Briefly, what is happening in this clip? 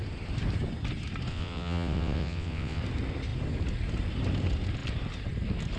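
Wind buffeting the action camera's microphone on a fast mountain-bike descent, with the tyres rolling on a dirt trail and the bike rattling over bumps in a run of short clicks.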